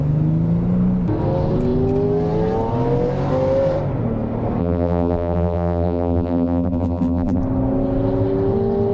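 Car engine heard from inside the cabin, accelerating with its pitch rising. It changes up a gear about half a second in and climbs again until about three and a half seconds in, then runs steadily at cruising speed.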